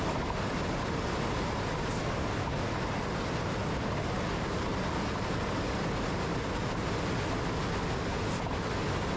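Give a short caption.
ÖBB Railjet passenger train running at high speed: a steady, loud rumble and rush of wheels on rail and passing air, with no change in pace.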